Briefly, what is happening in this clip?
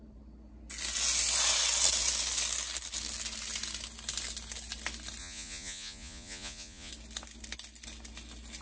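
Egg-dipped bread slices for French toast laid into hot oil in a stainless skillet.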